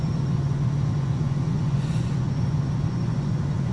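Steady low rumble of an idling fire truck engine.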